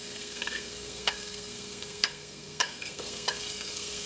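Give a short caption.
Diced bell peppers sizzling in hot melted butter in a cast-iron skillet, a steady frying hiss.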